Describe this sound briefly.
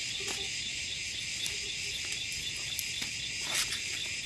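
Chorus of insects, crickets or similar, trilling steadily and high-pitched.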